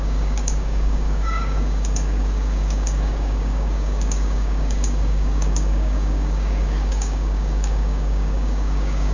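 Computer mouse button clicking, a sharp click about every second, often in quick pairs, over a steady low electrical hum.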